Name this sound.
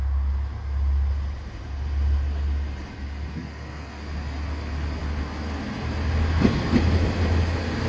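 diesel train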